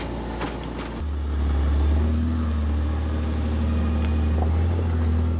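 Utility vehicle's engine idling steadily, a loud low hum that comes in suddenly about a second in.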